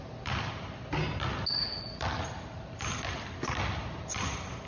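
Basketballs bouncing on a hardwood gym floor: about eight sharp, irregular bangs that echo in the large hall. A short sneaker squeak comes about one and a half seconds in.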